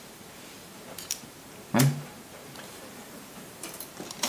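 Light clicks and ticks of thin craft wire being bent and passed over itself by hand against a plastic work board. There is one sharper click about two seconds in and a short cluster of ticks near the end.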